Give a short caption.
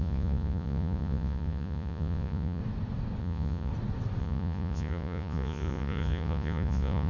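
Road noise inside the cabin of a fifth-generation Toyota Prius hybrid at about 100 km/h on a wet highway.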